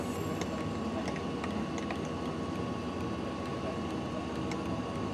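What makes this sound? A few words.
coffee machine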